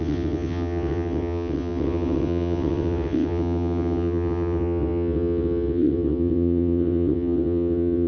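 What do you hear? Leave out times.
Suzuki LT-Z400 sport quad's single-cylinder engine ridden hard, heard from the rider's seat: the revs climb, drop back at gear changes, and climb again several times.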